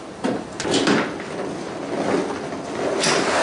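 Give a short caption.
A large hard-shell equipment case being tipped and moved across the floor, with scattered knocks and clunks.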